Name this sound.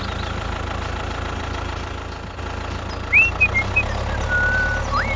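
tractor engine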